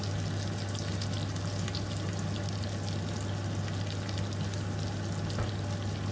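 Sliced onions and chopped garlic frying in hot oil in a pan: a steady sizzle with many small crackling pops, over a constant low hum.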